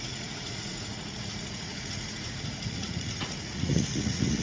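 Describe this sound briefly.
Truck-mounted mobile crane's diesel engine running steadily under load as it hoists the dome roof, a low even hum.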